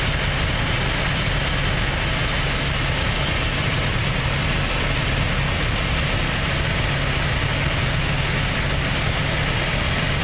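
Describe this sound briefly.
Helicopter in cruise flight, heard from inside the cabin: a loud, steady drone of rotor and turbine engine with a constant low hum, unchanging throughout.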